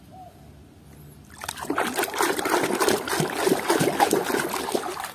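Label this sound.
water splashing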